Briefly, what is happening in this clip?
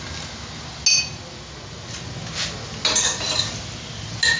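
Metal spoon scraping and clinking against a stainless steel frying pan while oil is spread over a frying chapati, with a dozen or so sharp clinks at irregular moments. A low sizzle of the oiled chapati frying runs underneath.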